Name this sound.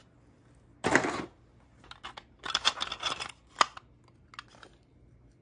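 plastic objects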